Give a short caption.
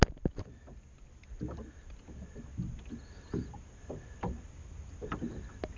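Clatter of gear being handled in a small fishing boat.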